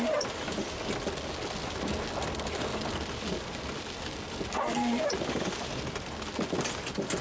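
Footsteps on a trail, with two short squeaks about five seconds apart.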